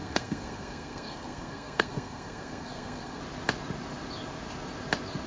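Four sharp single clicks from an Apple MacBook Pro 13 A1278's keyboard or trackpad, evenly spaced about a second and a half apart.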